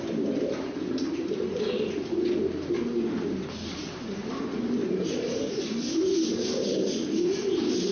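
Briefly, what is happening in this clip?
A loft full of caged domestic pigeons, Buchón Gaditano pouters, cooing together in steady, overlapping low coos, with a few light clicks scattered through.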